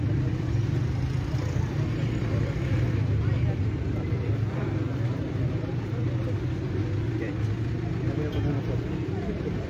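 Outdoor street ambience: a steady low hum of passing traffic and engines with the indistinct voices of a gathered crowd.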